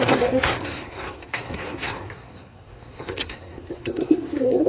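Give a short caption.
Domestic pigeons cooing over and over, low warbling coos that rise and fall.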